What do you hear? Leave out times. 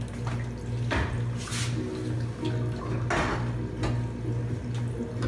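Water and dishes at a kitchen sink, with three sharp splashes or clatters.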